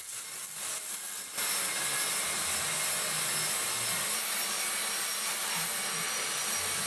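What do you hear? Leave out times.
Steady whooshing machine noise with a few faint high tones.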